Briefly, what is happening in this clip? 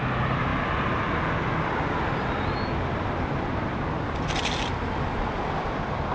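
Steady outdoor street ambience with distant traffic noise.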